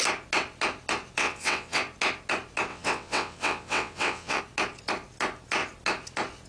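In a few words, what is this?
hammer on anvil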